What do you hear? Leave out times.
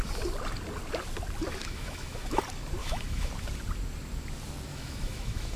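Wind buffeting the microphone over the flow of river water around a kayak.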